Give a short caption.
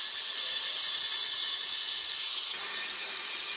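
Band saw blade of a horizontal log bandsaw mill cutting lengthwise through a large hardwood log, making a steady high hiss.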